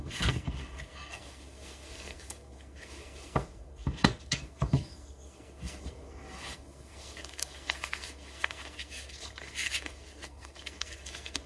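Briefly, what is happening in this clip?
Small steel angle blocks knocking sharply a few times as they are handled and set down.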